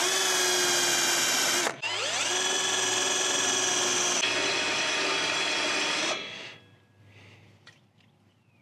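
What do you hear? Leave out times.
Cordless drill with a twist bit boring holes through steel.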